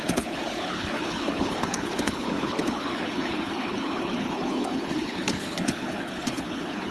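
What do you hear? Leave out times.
3½-inch gauge live steam model of the Penrhyn Quarry Railway locomotive 'Charles' running on the track: a steady mechanical running noise with many short clicks scattered through it.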